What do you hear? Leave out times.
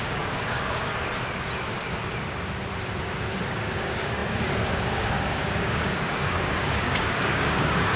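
Steady noise of road traffic, with a few faint clicks.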